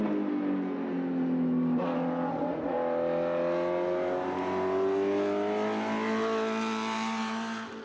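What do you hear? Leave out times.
Tiga GC289 Group C2 race car's Ford Cosworth DFL V8 running hard on track. Its pitch repeatedly climbs under acceleration and drops back through gear changes and braking as the car passes.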